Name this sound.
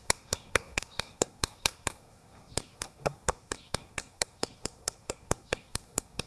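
stone hammer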